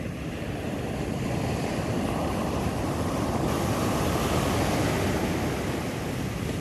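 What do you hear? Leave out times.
Sea surf breaking on a sandy beach in the swell after a typhoon.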